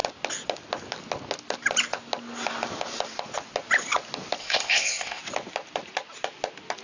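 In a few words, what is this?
hammer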